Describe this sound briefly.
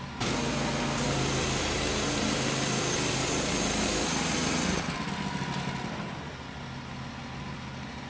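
Wood-Mizer LX55 portable band sawmill running. The engine hums steadily throughout.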